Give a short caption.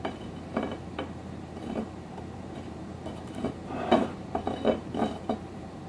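Spatula scraping and clinking against the cake plate while spreading frosting down the sides of a cake.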